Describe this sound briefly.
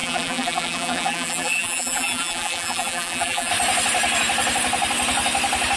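Engine-driven homemade band sawmill running steadily as teak boards are fed through the blade, with a constant engine rumble and a rapid pulse.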